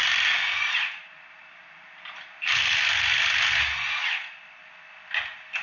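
Cordless impact wrench hammering in three bursts of about a second and a half each, running nuts off at the rear leaf spring of a pickup. There is a short click between the second and third bursts.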